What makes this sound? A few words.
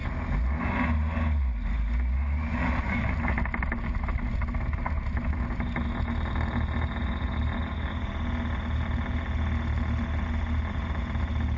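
racing car engine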